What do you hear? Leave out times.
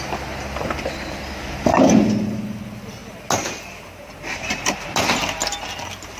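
Heavy slabs of mountain rock clacking against one another as they are shifted and set in place by hand in a dump truck bed.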